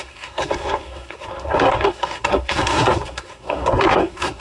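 Wooden front baffle board of a Marshall 4x12 speaker cabinet creaking and scraping against the cabinet as it is tilted and worked out, with louder scrapes about two seconds in and again near the end.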